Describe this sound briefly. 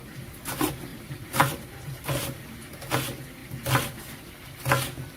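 A chef's knife chopping an onion on a wooden cutting board.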